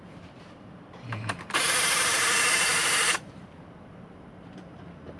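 Thunderbirds secret-base toy playset being worked: a couple of clicks, then about a second and a half of loud, steady rushing noise that cuts off suddenly.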